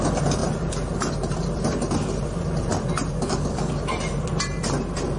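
A long steel ladle knocks and scrapes against a steel wok as spices and aromatics are stir-fried. The clanks come irregularly over the steady low roar of a commercial kitchen.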